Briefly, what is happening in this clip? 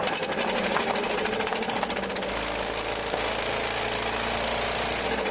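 Vibration test rig shaking a steel plate studded with bolts.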